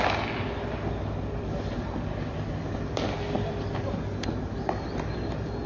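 Baseball practice: a sharp crack right at the start that rings out briefly, typical of a ball struck by a bat or slapping into a glove, followed by a few lighter clicks and knocks over steady background noise.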